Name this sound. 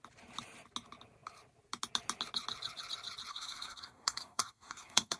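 knife on plate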